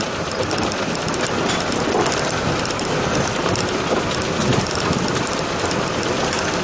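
Off-road vehicle driving along a rough, rutted dirt track: a steady ride noise with many small rattles and knocks, and a louder knock about one and a half seconds in.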